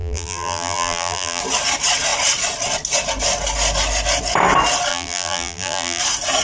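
Wire whisk stirring sugar into coconut milk in a pot, a quick scraping and rubbing with the wires brushing the pot. One louder clink comes about four seconds in.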